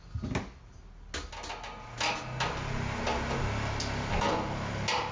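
Clicks, knocks and clanks of a galvanized sheet-steel fan mount panel and blower housing being handled and fastened together, with three sharp metal knocks near the end.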